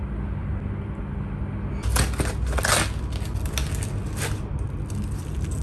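Aluminium foil crinkling in a quick series of rustling bursts as a foil packet is pulled open by hand. The bursts come about two seconds in and last for about two and a half seconds.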